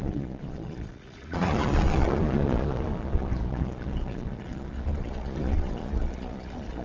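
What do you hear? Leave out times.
Heavy rain pouring off roof tiles, with thunder.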